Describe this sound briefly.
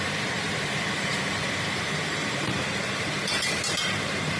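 A few sharp clinks of a serving utensil against a plate and pan as stir-fried napa cabbage is dished out.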